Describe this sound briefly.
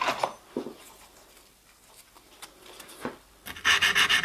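A strip of abrasive cloth pulled quickly back and forth, shoe-shine style, around a small metal rocking shaft clamped in a vise, polishing it: a fast, even run of rubbing strokes.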